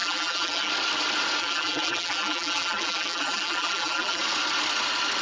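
Small metal lathe running at a steady speed, a constant motor whine over a broad hiss, as the tool turns a diameter on a scrap metal workpiece.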